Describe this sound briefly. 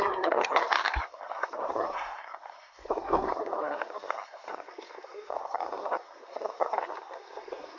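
Rustling and crackling close to the phone's microphone as it rubs and shifts against a nylon puffer jacket and fur-trimmed hood.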